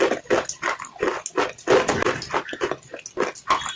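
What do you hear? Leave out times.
Close-up wet mouth sounds: lips smacking and a tongue licking the lips, a rapid, irregular run of moist clicks and smacks.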